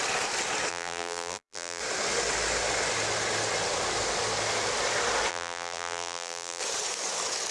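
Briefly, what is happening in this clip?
Motorised LEGO trains running at speed on plastic LEGO track: a steady, even rushing clatter of wheels over the rails.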